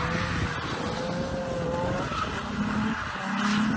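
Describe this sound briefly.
Infiniti G coupe's V6 engine revving hard during a drift on wet pavement, its pitch wavering up and down as the throttle is worked, over the hiss of tyres sliding and spraying through water.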